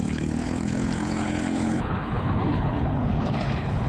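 Street traffic: a vehicle engine running steadily, then, after a cut about halfway through, road traffic rumble with a car engine starting to rev up near the end.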